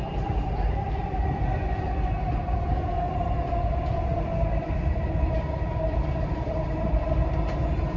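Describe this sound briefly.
Dubai Metro train running, heard from inside the car: a steady low rumble with a whine that slowly falls in pitch.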